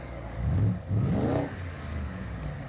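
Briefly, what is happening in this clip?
BMW 6 Series engine through a loud aftermarket exhaust, revved in several quick throttle blips that rise and fall in pitch, settling back to idle between them.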